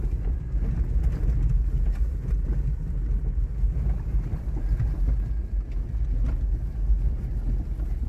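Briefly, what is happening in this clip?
Off-road vehicle driving over a rough gravel track, heard from inside the cabin: a steady low rumble of engine and tyres, with an occasional knock from a bump.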